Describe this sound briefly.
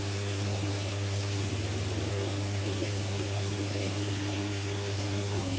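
A steady low hum throughout.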